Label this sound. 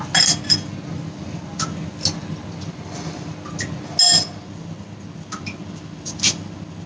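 spoon and bowl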